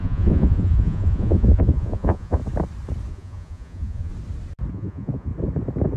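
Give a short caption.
Outdoor wind buffeting the microphone: a low rumble that swells and falls in gusts, quiet overall.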